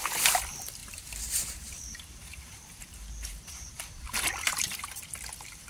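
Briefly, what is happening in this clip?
Water sloshing and trickling in short, irregular splashes.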